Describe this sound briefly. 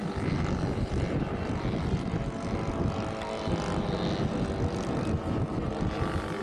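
Propeller-driven biplane's piston engine droning overhead at a steady, loud level.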